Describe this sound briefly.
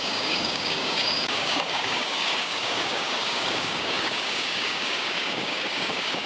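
Steady rushing of wind and water spray past a racing trimaran sailing fast in high winds, with wind buffeting the microphone.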